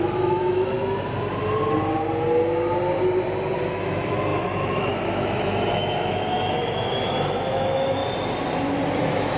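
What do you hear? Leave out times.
Alstom Metropolis C751A metro train's IGBT-VVVF inverter (Alstom ONIX) and traction motors whining as the train accelerates.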